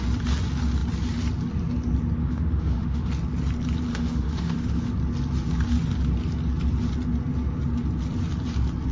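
Clear plastic wrap crinkling faintly as it is stretched over a steel bowl and twisted closed by hand, over a steady low hum.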